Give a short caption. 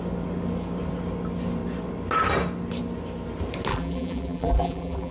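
Kitchenware clinking and knocking as ingredients are measured into a bowl.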